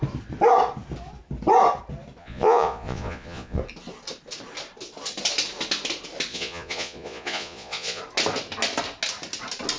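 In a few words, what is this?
dog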